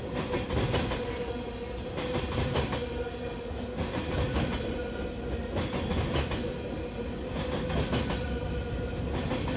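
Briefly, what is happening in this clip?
Freight train cars rolling past at close range.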